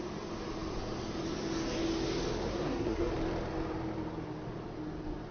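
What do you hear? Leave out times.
City street ambience on a pedestrian shopping street.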